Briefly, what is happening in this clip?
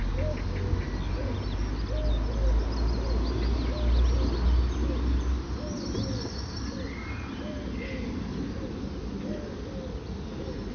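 Garden birdsong: high chirps and twitters from small birds over a run of low, repeated cooing notes.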